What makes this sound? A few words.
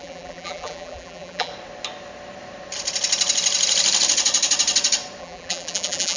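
wood lathe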